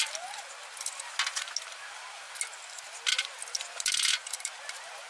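Metal clinks and rattles of hand tools and loose engine parts, in scattered short knocks with a longer rattle about four seconds in, during work on a flathead engine's valve gear.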